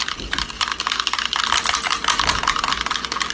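Wire whisk beating an egg into mayonnaise in a plastic cup: a fast, uneven run of clicks as the wires knock against the cup's sides.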